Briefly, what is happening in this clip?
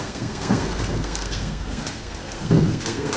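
Camera shutters clicking now and then over a low murmur of voices in a room.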